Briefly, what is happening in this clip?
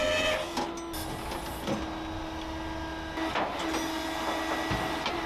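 Hydraulic pump of a Jerr-Dan rollback tow truck whining steadily as the bed is worked, its pitch and loudness stepping up and down with the load.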